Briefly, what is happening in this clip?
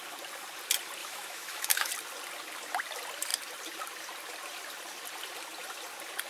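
Shallow stream trickling steadily over stones, with a dozen or so sharp clicks and taps of oyster shell against a steel cleaver as a large oyster is pried open in the water.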